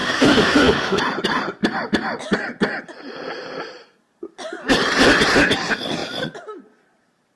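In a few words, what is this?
cough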